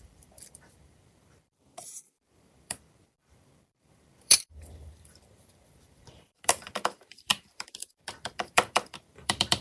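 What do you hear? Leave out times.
Miniature plastic toy kitchenware being handled: scattered clicks, taps and light clatter of small plastic dishes and utensils.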